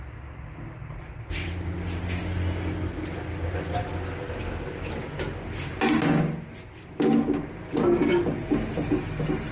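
Hard clunks and scrapes of a ceramic toilet cistern lid being handled and lifted off. There is a loud knock about six seconds in, another just after seven, and a run of smaller knocks near the end.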